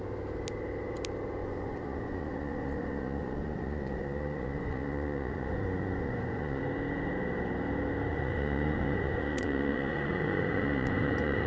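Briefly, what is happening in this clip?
Douglas C-47 Skytrain (DC-3) with two Pratt & Whitney R-1830 Twin Wasp radial engines, their steady propeller drone growing gradually louder as the aircraft approaches.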